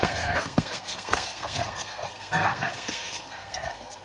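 An adult dog and puppies playing on snow: two short yelps, about a quarter-second in and about two and a half seconds in, amid scattered crunchy steps and scuffles.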